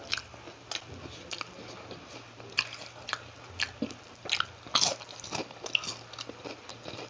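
Close-miked chewing and lip-smacking of someone eating grilled milkfish by hand: irregular wet mouth clicks, with a sharper bite about five seconds in.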